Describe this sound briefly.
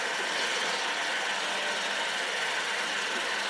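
Coconut cream boiling steadily in a pan, a continuous bubbling sizzle as it is cooked down for the oil to separate.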